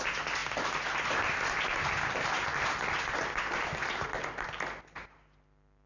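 Audience applauding for about five seconds, then stopping fairly abruptly near the end.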